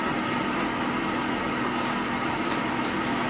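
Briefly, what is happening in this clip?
Steady mechanical room hum holding a few fixed tones, with faint handling clicks as a picture book's page is turned.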